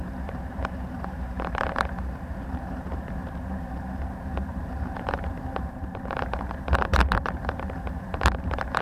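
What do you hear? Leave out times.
Riding a bicycle on city streets, heard through an SJCAM M10 action camera.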